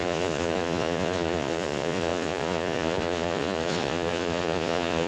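Steady background rumble and hiss with a faint constant hum, unchanging and with no speech.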